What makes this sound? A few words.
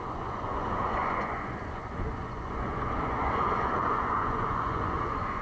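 wind noise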